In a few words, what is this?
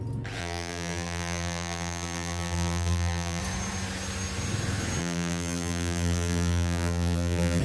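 angle grinder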